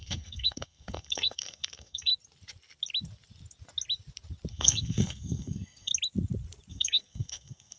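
A small bird chirping: short, high notes that slide downward, repeated about once a second. Under them are intermittent low rumbles and a few light clicks.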